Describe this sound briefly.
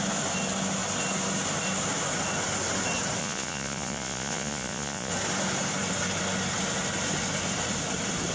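Kubota DC-70 PLUS combine harvester's diesel engine running steadily while it cuts and threshes rice.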